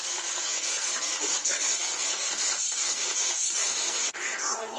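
Spirit box sweeping radio static: a loud, steady, coarse hiss with a fast flicker, in which the words "to protect" are claimed. About four seconds in the static cuts off sharply and a voice-like sound begins.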